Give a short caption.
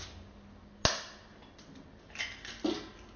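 Eggs being cracked one after another against a stainless steel pot.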